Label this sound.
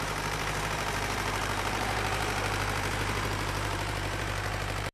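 tractor engine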